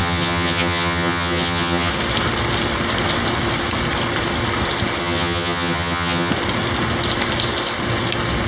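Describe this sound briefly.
Steady rain falling.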